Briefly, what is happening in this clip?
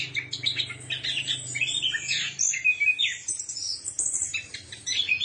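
Chestnut-capped thrush singing a fast, unbroken medley of high chirps, trills and short whistles, with only brief gaps.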